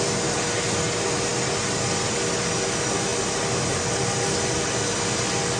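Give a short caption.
Steady rushing noise of a large stainless-steel noodle boiler at a rolling boil over its burner, with a faint steady hum running through it.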